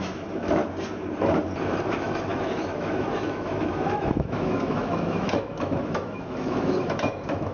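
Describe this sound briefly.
Mechanical power presses running, a steady rumble with irregular clattering strokes as the dies cut steel strip.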